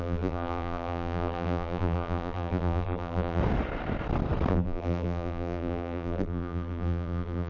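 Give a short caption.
Motorcycle running at highway speed, its engine buried under heavy wind rushing over the microphone. A thin steady whine comes and goes above the noise.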